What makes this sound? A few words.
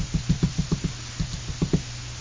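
stamp block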